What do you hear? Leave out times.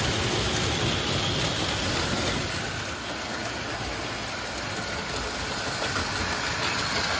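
Märklin HO model trains running on the layout: a steady mechanical running noise of small motors and wheels on track.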